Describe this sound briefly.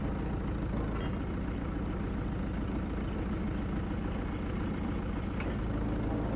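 Old backhoe loader's diesel engine running steadily while the machine drives and works its backhoe arm.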